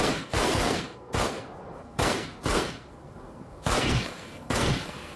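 A string of about nine gunshots: sharp cracks that each fade quickly. The first several come close together, and the last few are about a second apart.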